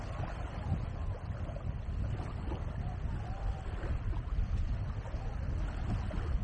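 Wind rumbling steadily on the microphone over small waves lapping at a sandy beach's edge.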